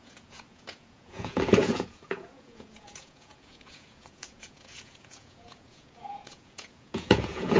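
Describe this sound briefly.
Folded paper slips rustling and crinkling in several short bursts as they are drawn out of a bucket and unfolded by hand.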